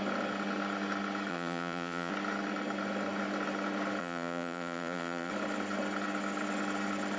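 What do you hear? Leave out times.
Small metal lathe running at 1000 RPM, its spindle and gearing giving a steady hum while the tool faces off a one-inch slug of home-cast aluminium.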